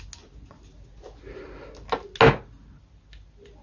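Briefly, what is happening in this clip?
A gel polish bottle and its cap being handled.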